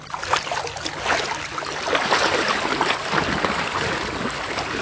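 Water splashing and sloshing around a person's wader-clad legs as he wades through knee-deep river water, starting about half a second in and getting louder.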